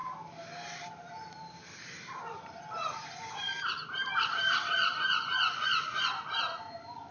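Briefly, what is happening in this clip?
A husky-malamute's small yodelling vocalizations: soft wavering whine-like calls.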